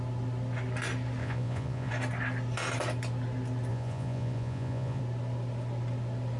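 A few short clicks and rattles of a small plastic hair comb being handled, in the first half, over a steady low hum.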